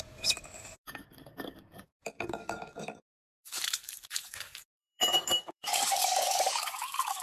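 A run of short, abruptly cut drink-making clips: a muddler clinking and crushing fruit in a glass, then soda poured into the glass with a fizzing hiss near the end.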